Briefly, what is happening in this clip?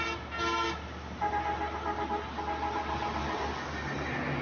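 Horns sounding over a steady low rumble of engines.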